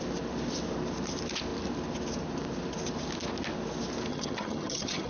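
Thin Bible pages being turned and leafed through, giving a few short, crisp paper rustles and crackles over a steady room hum.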